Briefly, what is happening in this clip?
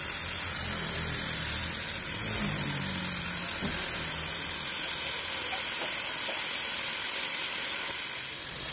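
Gas flame-cutting torch hissing steadily as it cuts the edge of a steel auger flight turning on a lathe, with a low machine hum underneath.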